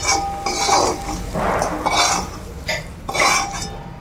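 Metal spatula scraping and clinking against a metal kadhai (Indian wok) in several short strokes as fried coriander is scraped out of it.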